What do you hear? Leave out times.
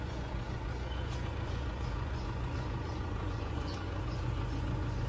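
Mini tractor engine running steadily at a constant speed.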